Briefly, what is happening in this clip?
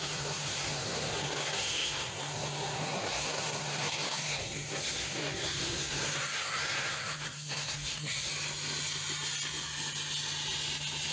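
Handheld plasma cutter cutting 14-gauge sheet steel: a loud, steady hiss of the cutting arc and air.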